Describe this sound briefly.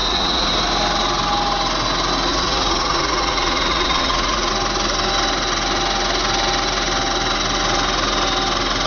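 Supercharged car engine idling steadily on its first start-up after the build, with a constant high-pitched whine over the running.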